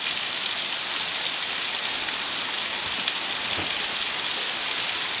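Heavy rain falling steadily on a brick patio and garden plants, an even hiss of drops.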